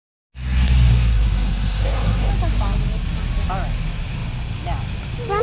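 Steady low rumble, strongest just after the sound begins, with quiet talking over it and a louder voice just before the end.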